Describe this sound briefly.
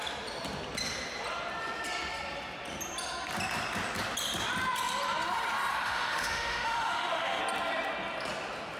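Players' shouts and sneakers squeaking and scuffing on a hardwood sports-hall floor, echoing in the large hall, in several bursts.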